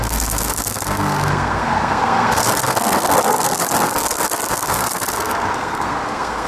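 Crackling rustle of a thick blanket being pulled and wrapped around a body, in two bursts: a short one just after the start and a longer, louder one from about two to five seconds in.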